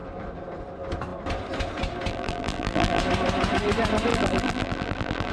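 Boat engine chugging and revving up: its beats quicken from a slow few a second to a fast, steady chug of about eight a second, loudest about three seconds in.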